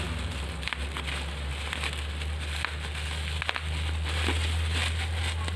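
Black plastic bubble wrap being crinkled and pulled apart by hand: a dense, continuous crackle with many small clicks, over a steady low hum.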